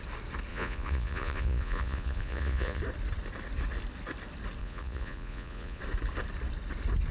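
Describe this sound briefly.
Wind rumbling on the microphone over a steady hiss of running water, with scattered short slaps and splashes of bare feet and bodies on the wet plastic slide.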